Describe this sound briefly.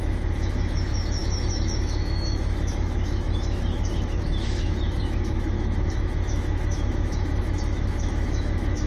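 Outdoor ambience: birds call a few times and insects chirr steadily over a constant low rumble.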